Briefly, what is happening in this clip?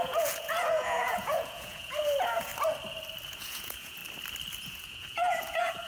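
Several rabbit-hunting dogs baying and yelping together as they run a rabbit.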